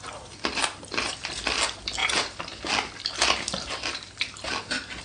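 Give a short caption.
Close-miked chewing and crunching of mouthfuls of Greek salad: lettuce, peppers and feta. It comes as many short, irregular crunches.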